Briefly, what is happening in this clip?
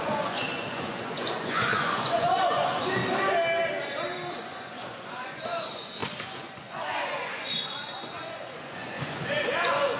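Indoor volleyball match sound.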